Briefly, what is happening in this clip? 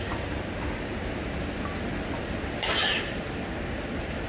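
A steel ladle scrapes and knocks against a wok as sautéed capsicum and onion are scooped out of hot butter.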